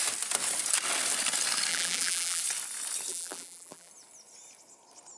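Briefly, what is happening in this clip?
Boots crunching through frozen snow and reeds and breaking thin shore ice.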